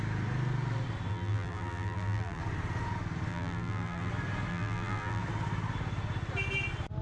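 Motor vehicle engine running steadily with a fast pulsing low note, with a brief high beep near the end.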